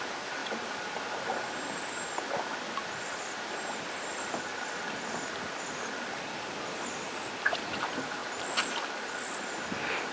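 Soft water sounds from a bull moose feeding with its muzzle in shallow water: a few brief splashes and drips, the clearest about two-thirds of the way through. Under them is a steady hiss with thin, high chirps repeating every half second or so.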